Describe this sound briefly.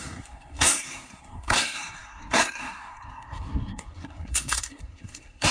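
Gunshots at steel targets, each hit answered by the clang and ringing of the plate.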